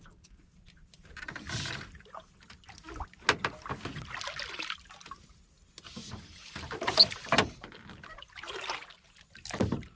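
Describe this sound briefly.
Irregular knocks and handling thumps on the planks and gunwale of a small wooden fishing boat while a hand line is worked over the side.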